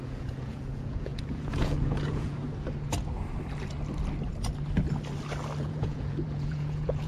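A hooked largemouth bass being fought to the side of a fishing boat: a steady low hum from the boat, with several sharp splashes and knocks.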